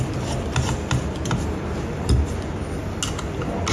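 Light scattered clicks and taps of a precision screwdriver working the screws that hold a 3D printer's metal heat bed, tightened crosswise across the corners; a dull knock comes a little past halfway, and a sharper click near the end.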